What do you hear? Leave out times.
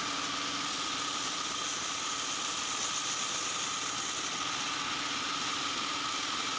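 Belt-driven band saw running steadily with a steady high-pitched tone as its blade rips lengthwise through a log.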